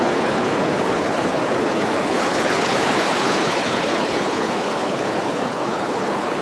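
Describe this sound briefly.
Sea surf breaking on a beach, a steady wash of waves.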